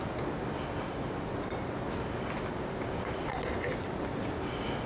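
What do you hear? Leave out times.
A few light clicks and knocks of a fork and sauce bottle against a ceramic bowl on a wooden cutting board.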